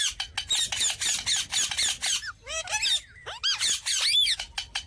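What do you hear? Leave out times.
Rose-ringed parakeets calling.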